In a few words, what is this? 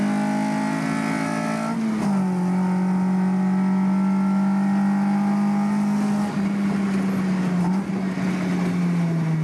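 car engine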